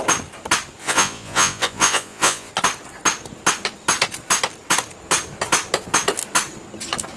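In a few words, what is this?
wood chopping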